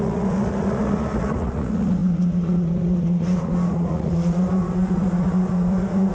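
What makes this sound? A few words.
race car engine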